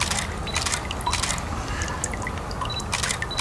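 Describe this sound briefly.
A camera's shutter clicking repeatedly at irregular intervals, with several short high beeps, over faint dripping and trickling water.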